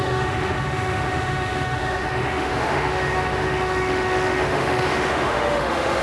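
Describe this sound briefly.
Metra commuter train of bilevel passenger cars rolling past, its diesel locomotive running with a steady low hum.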